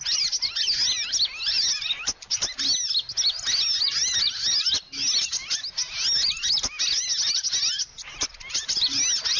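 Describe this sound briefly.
Dense, continuous high-pitched chirping and twittering of sunbirds from a bird-lure recording, many quick calls overlapping with only brief pauses.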